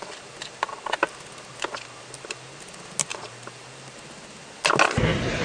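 Small screwdriver turning tiny screws into a radio kit's circuit boards: faint, scattered clicks and ticks of metal on metal, with one sharper click about five seconds in.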